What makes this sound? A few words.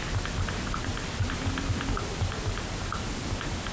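phone keyboard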